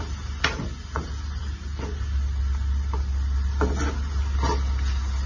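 A spoon stirring chicken liver gravy in a non-stick pan, with a few sharp scraping clicks against the pan over a soft sizzle from the simmering gravy. A steady low hum runs underneath.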